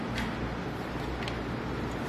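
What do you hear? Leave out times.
Steady background hum and hiss, with faint light clicks from hands handling wires at a light fitting's connector.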